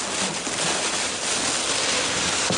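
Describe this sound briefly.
Plastic bag rustling and crinkling steadily as it is pulled open by hand.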